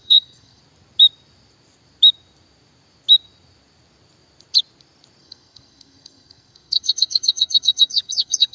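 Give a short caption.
White-headed munia singing: long runs of rapid, high-pitched ticking notes, 'kikikikik'.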